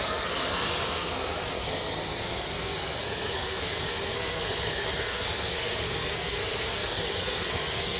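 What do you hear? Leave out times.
JR East E501 series ten-car electric train accelerating away past the track side, its motors whining in gliding tones over a steady rumble.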